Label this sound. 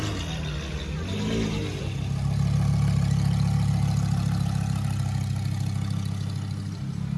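car engine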